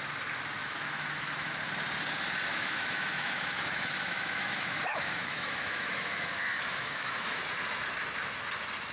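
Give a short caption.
Puppies giving a few short barks.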